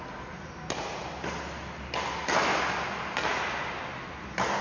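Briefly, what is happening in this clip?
Badminton rackets striking a shuttlecock in a rally.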